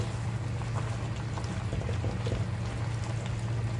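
Nilagang baboy broth bubbling at a simmer in a pan, with a spatula moving through it, over a steady low hum.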